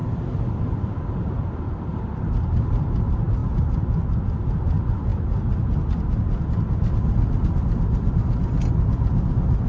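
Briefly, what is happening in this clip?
In-cabin sound of a 2023 Mitsubishi Xpander at highway speed.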